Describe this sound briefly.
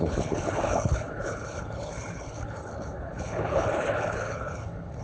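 Spinning reel being cranked on an ultralight rod.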